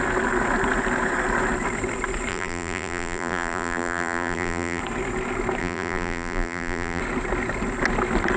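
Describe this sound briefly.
Wind rushing over the microphone and a bicycle rattling over a rough dirt trail.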